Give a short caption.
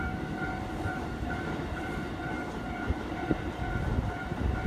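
Parked Keikyu electric trains idling: a steady, slightly pulsing electrical whine from their on-board equipment, over a low rumble with a few knocks.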